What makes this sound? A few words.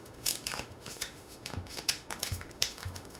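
plastic wrap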